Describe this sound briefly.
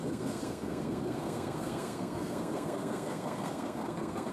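Freight cars (tank cars, a covered hopper and a centerbeam flatcar) rolling past close by: a steady rumble of wheels on rail with clickety-clack over the rail joints.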